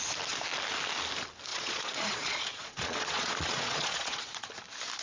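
Newspaper and bubble wrap packing crinkling and rustling as it is handled and pulled apart, in two stretches with a short lull in the middle.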